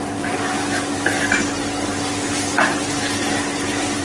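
Fried prawns sizzling in onion-tomato masala in a pan while being stirred with a spatula, with a few light clinks and one sharp knock of the spatula against the pan a little before the three-second mark, over a steady low hum.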